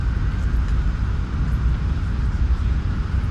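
Steady city street noise: a low traffic rumble under an even hiss, with no distinct events.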